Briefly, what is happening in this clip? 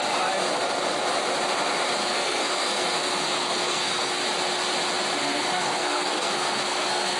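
Air dryer of a homemade scale-model car wash, blowing air steadily through slotted PVC pipe manifolds, with a constant hum under the rush of air.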